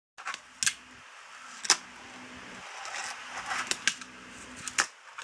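A fingerboard's wheels rolling on a wooden desk, broken by several sharp clacks of the board popping and landing, the loudest about a half and one and a half seconds in.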